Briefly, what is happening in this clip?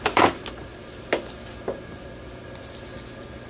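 Close handling noise of fingers working tiny 6mm brushed drone motors and their wire leads.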